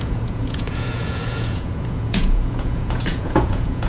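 A few scattered clicks from a computer keyboard and mouse working modelling software, with quiet room tone in between.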